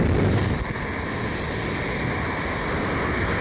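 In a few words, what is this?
wind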